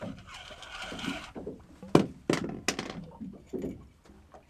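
Handling noise on a fishing boat: a hiss of about a second, then a few sharp knocks and thunks, the loudest about two seconds in.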